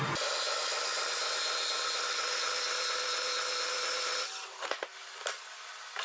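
Band saw running with its blade rubbing on a block of annealed nitinol without cutting through it: the metal is too tough for the blade. The saw stops suddenly about two-thirds of the way through, followed by a few light metallic clicks.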